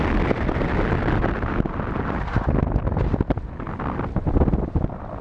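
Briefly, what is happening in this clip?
Wind buffeting a microphone mounted on the outside of a moving Ford Fiesta, with the rumble of its tyres on a snow-covered road.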